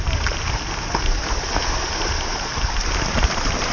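Camera-mounted audio of a bicycle riding on a gravel dirt road: a steady low rumble of wind and road vibration with scattered small ticks and clicks.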